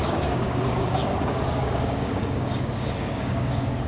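Low, steady hum of ship engines from the tanker and its attending tugboats, with several short bird chirps over it.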